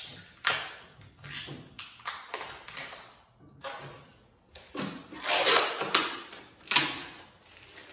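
Protective plastic film being peeled and ripped off a stainless steel tool-cabinet top: a series of short crackling tears, about one a second, with a longer, louder pull about five and a half seconds in.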